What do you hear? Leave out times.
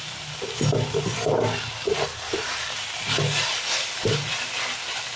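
Bethua (bathua) greens frying in oil in a metal kadai with a steady sizzle, their released water cooked off.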